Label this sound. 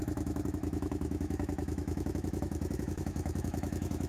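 motorcycle exhaust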